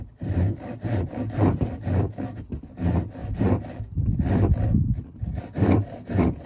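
Hand saw cutting through a wooden batten, in repeated back-and-forth strokes at about two a second.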